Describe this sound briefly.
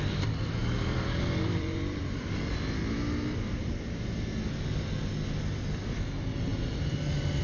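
KTM 890 Duke R's parallel-twin engine under hard acceleration, revs climbing and falling back at each gear change, several times over.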